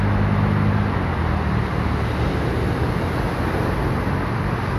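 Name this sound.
engine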